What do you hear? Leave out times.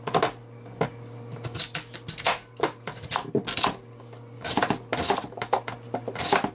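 Chef's knife chopping a large Korean radish (mu) into thick chunks on a plastic cutting board.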